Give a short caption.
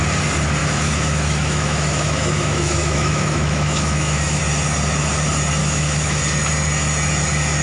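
Hitachi Zaxis 48U mini excavator's diesel engine running at a steady, unchanging pitch.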